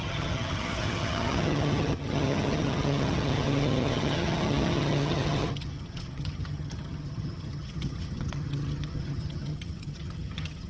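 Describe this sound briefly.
Wildfire burning: a loud, steady rushing hiss of flames.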